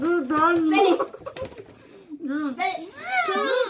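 Children's voices garbled by mouthfuls of marshmallows, talking and vocalising with no clear words, including a high sliding voice near the end.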